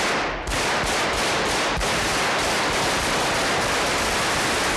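Sustained bursts of automatic gunfire, close and loud, echoing through the Spanish Congress chamber.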